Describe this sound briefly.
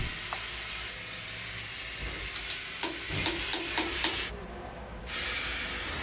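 Steady hissing machine-shop noise that jumps in level at several cuts, with scattered metallic clicks and knocks as steel machine vises and a dial indicator are handled on a CNC mill table.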